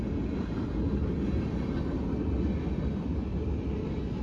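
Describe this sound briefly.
A train rolling past on the rails, with steady, loud wheel-on-track noise and no let-up.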